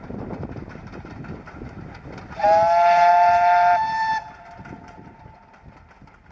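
GWR 2857, a 2-8-0 heavy freight steam locomotive, running with a train, its exhaust and wheels rumbling on the rails. About two and a half seconds in, a steam whistle sounds for about a second and a half, a loud steady two-note blast with a slight rise at its start. Afterwards the train sound fades and gets quieter.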